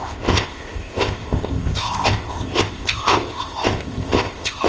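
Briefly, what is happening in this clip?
Biting and chewing chunks of frozen ice coated in buckwheat flour.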